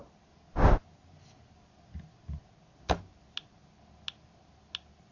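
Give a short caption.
Close-up handling sounds: a string of separate sharp clicks and taps.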